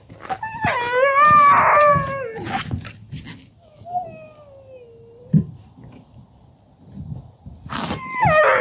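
Harnessed Siberian huskies howling and whining before a sled run: a long wavering howl in the first few seconds, a fainter falling whine around the middle, and a call that drops steeply in pitch near the end. A short knock comes just after the middle.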